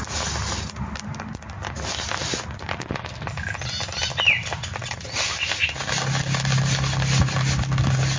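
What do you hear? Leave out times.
Water lily seeds crackling and popping in hot sand in a wok, with the scraping rustle of the sand being stirred with a bundle of sticks.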